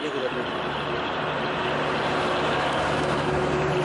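A heavy goods truck approaching along the road and passing close by, its engine and tyre noise growing steadily louder as it nears.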